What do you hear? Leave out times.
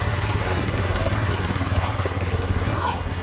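All-terrain vehicle (quad) engine running at low speed as it rolls slowly past, a steady low hum, with people's voices calling and chattering over it.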